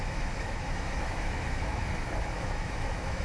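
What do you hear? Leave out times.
Kawasaki ZX-10R inline-four sportbike riding at a steady pace: engine running under a steady rush of wind noise, with no revving or gear changes.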